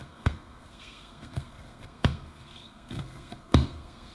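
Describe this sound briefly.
Bread dough being shaped by hand on a marble board.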